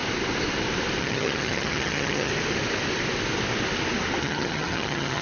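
Steady rush of whitewater from a creek swollen by heavy rain, an even, unbroken noise.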